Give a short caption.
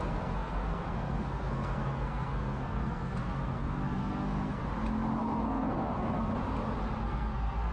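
Steady low rumble of wind and road noise on a GoPro mounted on a moving bicycle.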